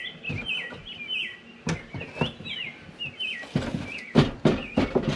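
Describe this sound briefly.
Small birds chirping over and over, with a string of knocks, bumps and scrapes as a metal Coleman camp grill is pulled out of a wooden storage box under a truck-bed sleeping platform and the hinged platform is lowered.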